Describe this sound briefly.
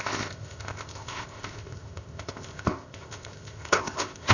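Plastic packing tape being picked at and torn off a cardboard shipping box: intermittent crinkling with a scattering of sharp rips and crackles.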